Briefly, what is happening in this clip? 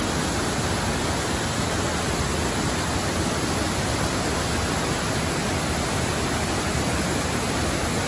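Water sheeting down a dam's concrete spillway and pouring over the ledge at its foot: a steady, loud rush of falling water, even and unbroken throughout.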